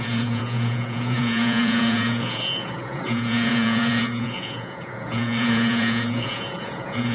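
Small DIY CNC mill cutting a pocket in an aluminium block with an end mill: a steady hiss of spindle and cutting, with a low hum that comes and goes about every second or two as the tool works along its passes.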